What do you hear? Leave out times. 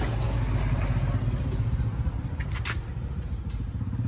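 Steady low engine rumble of a running motor vehicle.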